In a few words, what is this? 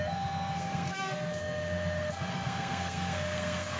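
level crossing alarm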